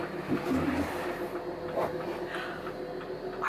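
Motorhome engine running with a low steady hum as the RV backs slowly off its leveling blocks, with faint murmuring.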